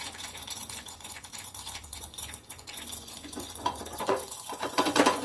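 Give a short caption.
Mustard seeds popping in hot oil inside a small tadka pan covered with a steel lid.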